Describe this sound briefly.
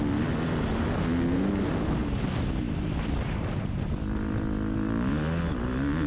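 Motocross bike engine heard up close from an onboard action camera. It revs up and backs off over and over, its pitch climbing and dropping through the gears around the track.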